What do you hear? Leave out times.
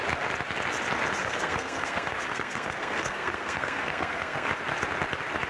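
Audience applauding.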